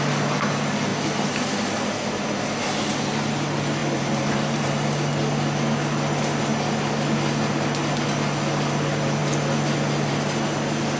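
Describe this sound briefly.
Gelato batch freezer running as it discharges gelato into a steel pan: a loud steady machine noise over a low hum.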